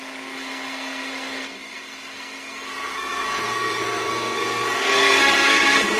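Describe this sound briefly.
Mini CNC engraving machine's spindle running with a steady whine while its V-bit routs letters into a wooden board.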